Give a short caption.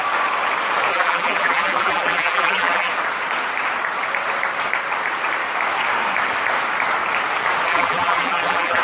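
Audience applauding.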